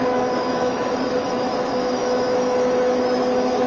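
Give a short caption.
Mine shaft hoist running: a loud, steady mechanical drone with a constant whine from its electric drive and gear reducer.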